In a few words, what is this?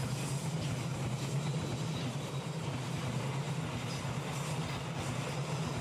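train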